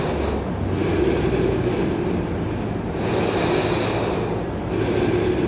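A person's faint, slow breathing while holding a standing yoga pose, about three long breaths in and out.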